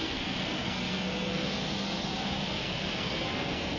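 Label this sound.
tractor engine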